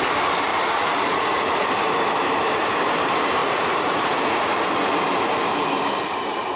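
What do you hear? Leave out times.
Indian Railways passenger coaches rushing past at speed, a loud steady rush with the wheels clattering on the track.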